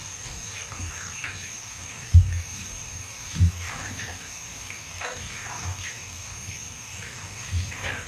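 Water from a bathroom tap running into a plastic basin, with hands splashing and scooping water over a wet chihuahua standing in it. Two dull thumps stand out, about two and a half seconds in and again a second later.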